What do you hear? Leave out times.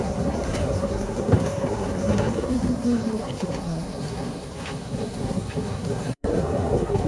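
Ride-on electric mini train running on its track, heard from its cab: a motor whine that rises and falls slowly with speed, with scattered clicks from the wheels on the rails.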